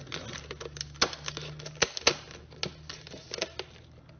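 Fingernails picking and scratching at the shrink wrap on a plastic microwave-meal bowl, trying to catch its perforated tear tab, making irregular sharp plastic clicks and crackles.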